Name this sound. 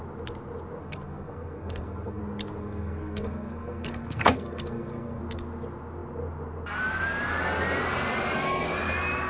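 traffic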